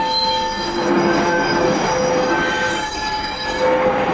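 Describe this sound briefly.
Irish Rail A class diesel locomotive and its bogie hopper wagons rolling slowly along quayside track. The wheels squeal in several steady tones that come and go.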